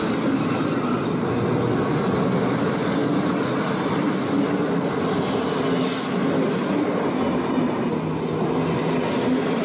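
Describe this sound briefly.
EP07 electric locomotive pulling away with a train of passenger coaches, its hum rising slowly in pitch as it gathers speed.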